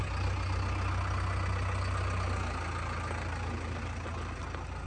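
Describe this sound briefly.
Heavy machine's diesel engine, just started with the key, running steadily at idle.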